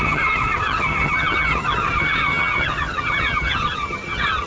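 A flock of gulls calling, many short downward-sliding cries overlapping one another.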